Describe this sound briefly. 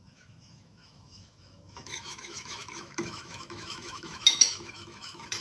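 A silicone whisk beating milk sauce in a stainless steel saucepan.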